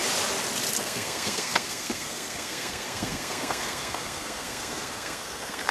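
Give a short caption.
Strong wind and rough seas rushing past a small sailing yacht's deck.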